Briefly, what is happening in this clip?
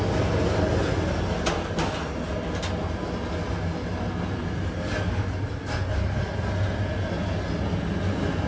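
Passenger sleeping car of a moving train heard from inside: a steady rumble from the wheels on the rails, with scattered short clicks and knocks from the track.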